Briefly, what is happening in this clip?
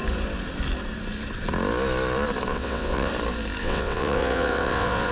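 A 1974 Maico 440's two-stroke single-cylinder engine racing on a motocross track, heard close onboard. Its revs rise and fall over and over as the throttle is worked through the turns and straights.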